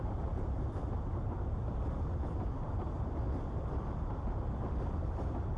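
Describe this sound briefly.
Babaranjang coal train passing.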